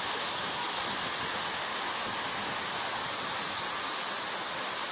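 Waterfall pouring down a rock face into a gorge: a steady, even rush of falling water, heavy in hiss.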